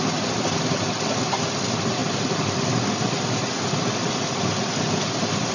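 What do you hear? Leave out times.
Diced potatoes sizzling as they fry in a non-stick pan, a steady hiss with a few faint clicks.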